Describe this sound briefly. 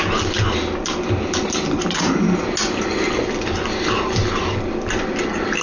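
A man chewing a mouthful of cheese pizza topped with pork and beans, with a run of small wet mouth clicks and smacks.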